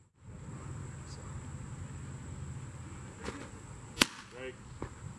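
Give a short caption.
Baseball smacking into a catcher's mitt.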